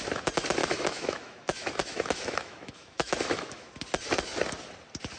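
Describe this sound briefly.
Fireworks display: a dense, continuous barrage of rapid cracks and pops from firework effects fired in quick succession, coming in repeated swelling waves.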